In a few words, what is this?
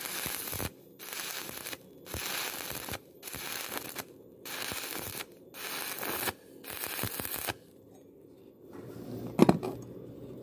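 welding arc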